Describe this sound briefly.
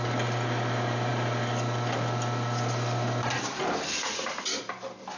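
Metal clinks and rattles of drill bits and the keyed chuck being handled at a drill press.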